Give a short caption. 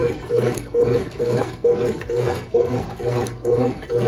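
Brastemp Baby Mondial BLK20 top-loading washing machine agitating a load of towels in soapy water.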